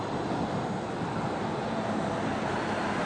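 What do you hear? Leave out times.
Electric city trams running on street track among road traffic: steady rolling rumble of the trams and passing cars.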